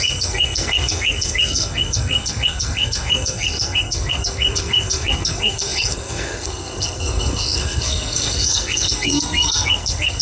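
A bird calling in a rapid, regular series of short, high, falling chirps, about three or four a second; the chirping breaks off about six seconds in and starts again near the end.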